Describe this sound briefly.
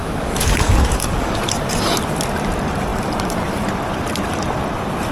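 Steady wash of river water at the bank.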